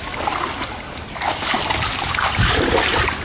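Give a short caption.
Water splashing and sloshing in irregular bursts as a cast net is hauled in by hand through a shallow pond.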